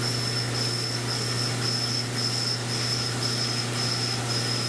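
CNC vertical milling machine cutting a metal block with an end mill under flood coolant: a steady machine hum with a high cutting whine that comes and goes about twice a second.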